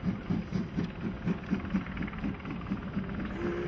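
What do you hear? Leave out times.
C11 tank steam locomotive working up a grade.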